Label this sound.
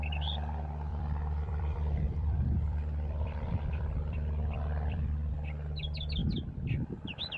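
light aircraft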